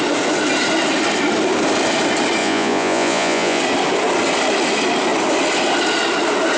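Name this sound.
electric train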